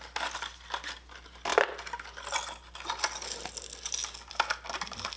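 A hard-plastic fishing lure package being handled and opened: an irregular run of small clicks and clinks.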